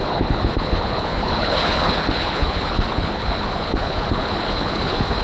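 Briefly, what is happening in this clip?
Gentle waves washing on a shingle beach.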